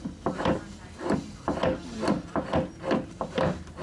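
A dog scratching at its bedding to make it comfortable: a quick run of short, rhythmic scratching strokes, about two or three a second.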